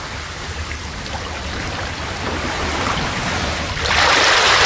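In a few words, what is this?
water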